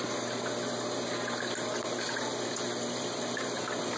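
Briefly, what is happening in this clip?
Steady hum and water noise from aquarium equipment running.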